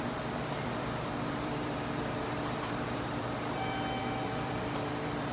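Steady low hum of a railway station platform, with a few faint whining tones coming and going, as an 813 series electric train draws away into the distance.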